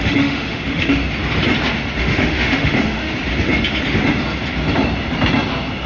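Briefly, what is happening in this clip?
Freight train of loaded car-carrier wagons rolling past at close range, the wheels clicking steadily over rail joints above a continuous rolling hiss.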